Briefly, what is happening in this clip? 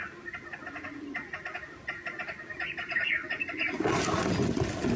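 Chukar partridges calling in short, repeated chirpy notes.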